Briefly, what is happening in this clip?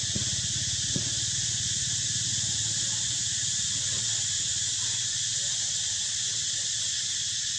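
A steady, high-pitched insect drone.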